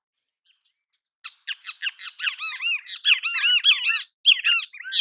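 Great kiskadee calling: a rapid run of short rising-and-falling notes that starts nearly one and a half seconds in, with a brief pause near the end.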